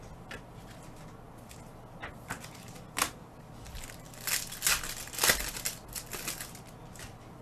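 Trading-card packs and cards being handled: scattered short crinkles and rustles of pack wrappers, busiest about halfway through.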